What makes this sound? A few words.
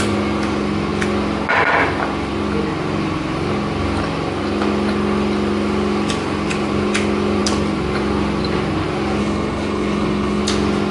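spoon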